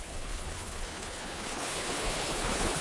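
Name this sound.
wind and surf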